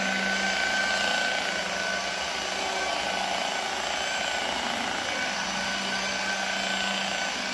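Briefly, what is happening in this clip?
Corded electric rotary polisher running steadily, its pad buffing car paint with polishing compound.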